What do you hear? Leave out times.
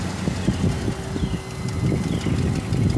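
The 2001 Dodge 3500's 5.9-litre gas V8 idling steadily, on a truck listed with an exhaust leak.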